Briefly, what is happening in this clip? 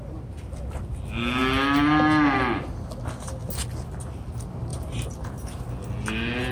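Cattle mooing: three long, pitch-bending moos.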